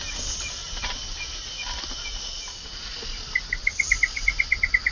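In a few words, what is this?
insects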